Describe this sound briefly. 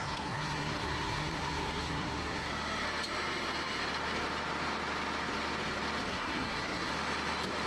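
Diesel engine of a Kleemann Mobirex EVO 110 tracked impact crusher running steadily while the machine tracks onto a lowboy trailer.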